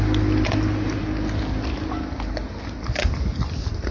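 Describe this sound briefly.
An American Pit Bull chewing and crunching raw meaty bones.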